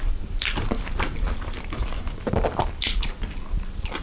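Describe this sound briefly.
Close-miked chewing of rice and chicken stew eaten by hand, with many short, sharp, wet mouth clicks at irregular intervals.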